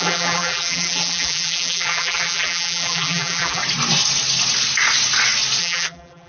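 Kitchen tap running into a stainless sink while spice-jar lids are washed by hand, with a few light clinks. The water sound cuts off suddenly near the end.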